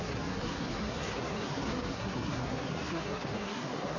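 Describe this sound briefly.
Small surf breaking and foam washing up over shallow sand, a steady rush of water with wind buffeting the microphone.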